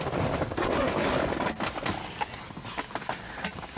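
Rustling and scattered light knocks from a handheld camera being moved around inside a minivan, with no steady tone or rhythm.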